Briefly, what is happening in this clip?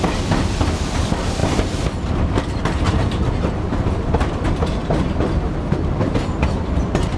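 Wheels of a Cumbres & Toltec narrow-gauge railroad car rolling on the rails.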